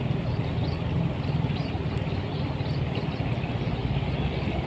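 Steady ambience of a river running, with an even low rumble and a faint high-pitched whine that breaks off and resumes several times.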